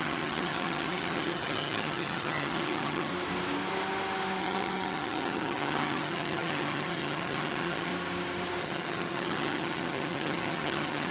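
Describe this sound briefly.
Hitachi ZX800 excavator's large diesel engine running steadily at working revs.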